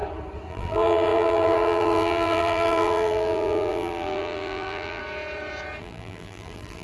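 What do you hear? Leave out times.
Norfolk Southern diesel locomotive's horn sounding a short blast.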